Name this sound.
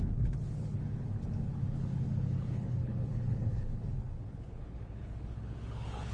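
car engine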